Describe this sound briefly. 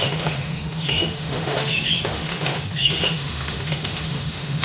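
Plastic bag rustling and crinkling in irregular bursts as gloved hands pull pieces of raw lung out of it, over a steady low hum.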